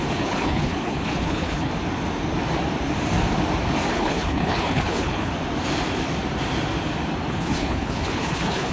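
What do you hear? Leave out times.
Inside an R160 subway car running at speed through a tunnel: a steady rumble of wheels on rail, broken by scattered clicks and knocks over rail joints.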